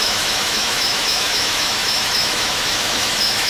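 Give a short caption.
Burgsmüller L5.4 thread whirling head cutting the thread of a metal screw element: a loud, steady cutting noise, a hiss with a high fluttering whine over it.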